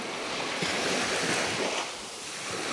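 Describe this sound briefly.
Rushing noise like surf washing in, with no tones or voice.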